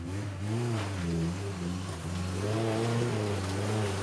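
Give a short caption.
Off-road 4x4's engine revving hard under load as it climbs a steep riverbank, its pitch rising and falling again and again as the driver works the throttle.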